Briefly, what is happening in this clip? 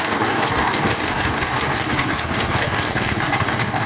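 Two-wheel hand tractor's single-cylinder diesel engine running steadily with a fast, even chugging beat, with faint voices behind it.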